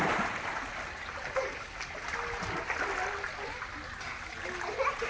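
A splash of water right at the start, then steady trickling and sloshing of shallow pool water as a garden hose pours in and a toddler crawls through it.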